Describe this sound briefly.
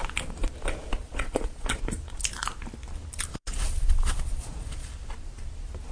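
Close-miked mouth sounds of a person biting and chewing sticky corn bread, with crisp crunching bites and many small crackles of chewing, broken by two very brief gaps.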